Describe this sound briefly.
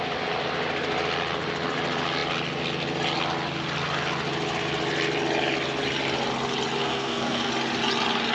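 Airplane engines at an airport: a steady hum of several engine tones.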